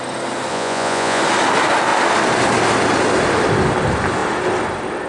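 2007 Mercedes-Benz GL450 SUV driving past, its 4.7-litre V8 and tyre noise building to a peak about halfway and then fading away.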